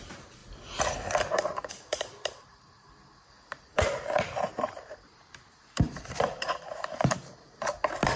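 A plastic bottle being handled and tipped over a cooking pot, with sharp knocks and clicks coming in four short bursts separated by quiet gaps.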